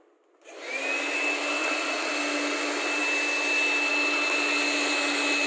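Cordless vacuum cleaner switched on about a second in, its motor quickly spinning up to a steady high whine over a rushing suction noise.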